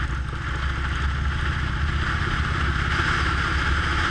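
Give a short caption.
Touring motorcycle's engine running steadily at road speed, heard with wind noise on the fairing-mounted camera.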